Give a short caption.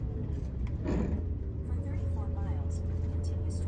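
MCI MC5B coach's diesel engine running steadily at highway speed, heard from the driver's seat with road noise.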